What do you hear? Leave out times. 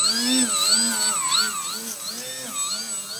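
Electric motor and propeller of a Telink SU-29 foam aerobatic RC plane in flight, its whine wavering up and down constantly as the throttle is worked, with a thin steady high tone above it.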